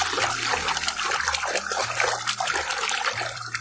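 A hand sloshing and churning muddy water in a plastic tub: continuous, uneven splashing and swishing.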